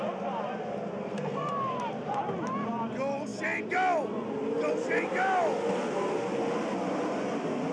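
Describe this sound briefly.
Several sprint cars' V8 engines racing on a dirt oval. Their pitches rise and fall as the throttles open and close through the turns.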